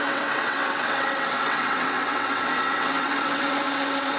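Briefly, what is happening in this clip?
Hoover Concept One upright vacuum cleaner's motor running with a steady whine and rush of air, its self-propelled power drive engaged and pulling the machine across carpet.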